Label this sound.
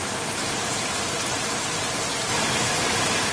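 hiss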